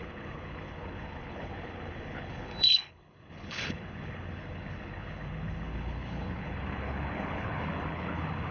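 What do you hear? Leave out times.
Steady outdoor traffic noise with a faint low engine drone.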